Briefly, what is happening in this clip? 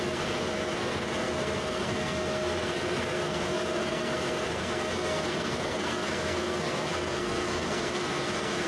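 Steady hum of a ship's machinery and ventilation at sea, with two held tones over a noisy rush.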